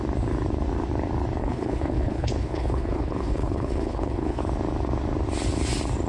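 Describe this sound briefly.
Kitten purring steadily while its head is stroked and scratched.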